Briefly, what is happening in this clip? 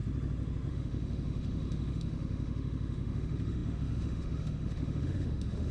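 Honda Africa Twin's parallel-twin engine running at low, steady speed as the motorcycle is ridden slowly over a rocky dirt trail.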